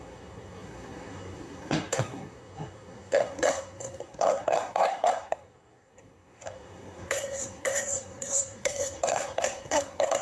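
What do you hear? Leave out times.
A metal cooking pot and utensil clinking, knocking and scraping while cooked rice is emptied from the pot into a glass bowl.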